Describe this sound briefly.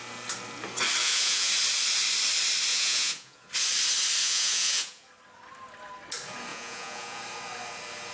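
Nuova Simonelli Aurelia espresso machine's steam wand blasting steam in two loud hissing bursts.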